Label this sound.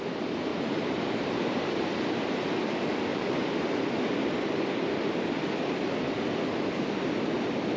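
surf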